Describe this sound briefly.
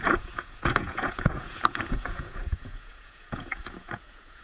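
Sea water splashing and rushing around an action camera as a stand-up paddle surfer rides and falls in shallow surf, in irregular loud bursts.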